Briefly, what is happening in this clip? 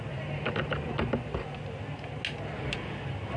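Small sharp plastic clicks and taps of a Nokia 106's housing, display board and keypad being handled and fitted back together.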